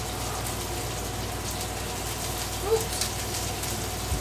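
Burgers and onions sizzling on a hot Blackstone flat-top griddle: a steady hiss.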